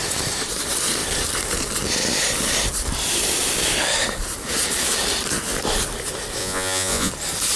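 Nylon fabric of a 5.11 Rush 72 backpack rustling and scrunching as it is pressed and pulled and its zip is forced shut. The bag is overstuffed with a bulky sleeping bag. The noise is irregular and scratchy.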